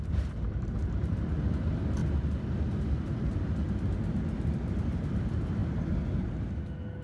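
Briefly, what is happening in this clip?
Cabin noise of a Boeing 737-800 on its landing rollout.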